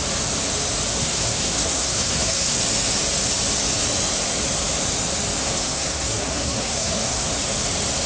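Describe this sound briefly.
Gravity-feed paint spray gun hissing steadily as it sprays paint onto a car body.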